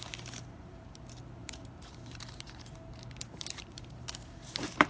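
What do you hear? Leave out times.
Light rustling and small clicks of hands handling a brass earring hook and jewellery findings on a beading tray.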